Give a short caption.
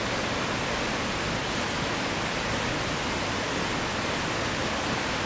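Steady rush of spring meltwater cascading over rocks in a stream and waterfall, a continuous even noise of falling water.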